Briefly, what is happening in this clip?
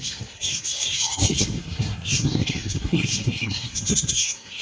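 Budgerigars chirping and chattering without a break, a dense, high flock warble with some lower calls mixed in. Low rumbles, likely handling on the microphone, come and go several times.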